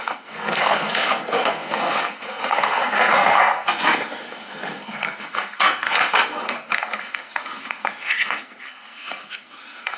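Plastic toy Volvo construction vehicles being handled: plastic parts scraping and rattling for a few seconds, then a quick run of sharp plastic clicks as the bucket and arm are moved, with smaller clicks after.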